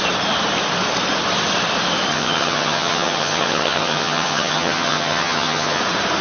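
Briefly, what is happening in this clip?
Small stream flowing and splashing over a low drop at a fallen log into a pool: a steady rush of water.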